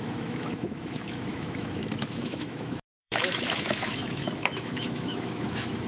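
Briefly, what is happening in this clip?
Boat machinery running with a steady low rumble, while a dip net splashes live bait fish into the water of a bait tank.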